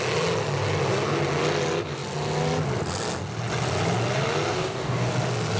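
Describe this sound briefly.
Several demolition derby cars' V8 engines running loud and revving up and down over one another, with occasional bangs of cars colliding.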